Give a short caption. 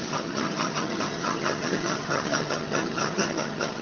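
Passenger coaches of a steam-hauled excursion train running on the track. A steady rush of wheel and rail noise carries the clickety-clack of wheels over rail joints, heard from beside the moving coach.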